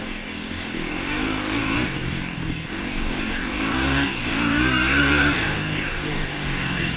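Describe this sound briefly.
Yamaha YFZ450R sport quad's single-cylinder four-stroke engine, heard from on board while it is ridden, the revs rising and falling again and again with the throttle, over rattling and scraping from the machine crossing rough ground.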